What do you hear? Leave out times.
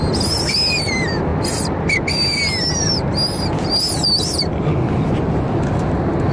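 A ring-shaped whistle candy blown through the lips.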